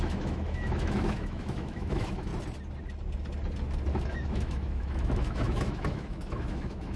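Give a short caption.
Nissan Hardbody pickup on a bumpy dirt road, heard from inside the cab.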